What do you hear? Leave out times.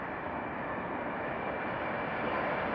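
High-speed electric multiple-unit train passing on an elevated viaduct.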